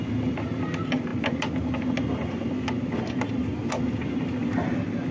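Scattered sharp metallic clicks and taps as the hinged tailgate of a metal toy truck bed is closed and fastened with its chain, the loudest about one and a half seconds in and again about four seconds in, over a steady low hum.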